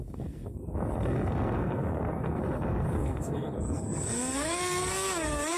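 Model aeroplane motor and propeller run up on the ground: a loud steady rush starts about a second in. Near the end the pitch climbs, holds and drops as the throttle is worked, with a thin high whine over it.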